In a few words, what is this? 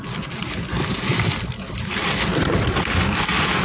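plastic bag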